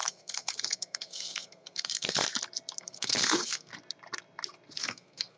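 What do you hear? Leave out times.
A foil trading-card pack wrapper being torn open and crinkled by hand.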